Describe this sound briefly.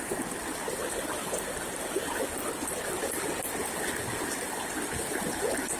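Muddy floodwater flowing fast over flooded paddy fields, a steady rushing hiss with small splashy ticks.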